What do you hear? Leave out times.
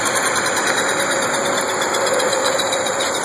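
Align T-Rex 450 Sport electric RC helicopter running on the ground: a steady whir of the spinning main rotor blades and electric motor.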